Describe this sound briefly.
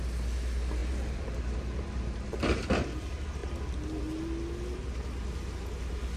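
City street traffic on wet roads: a steady low rumble of passing cars and buses.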